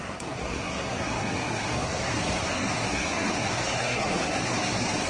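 Steady rushing noise that swells slightly around four seconds in, with a faint click shortly after the start.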